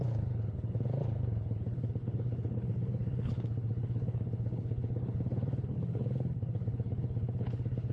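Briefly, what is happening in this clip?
Pit bike engines running at a steady, even pitch.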